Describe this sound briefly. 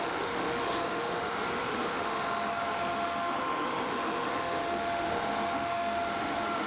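PVC sheet extrusion line running: a steady, loud machine noise, an even hiss with several constant whining tones over it.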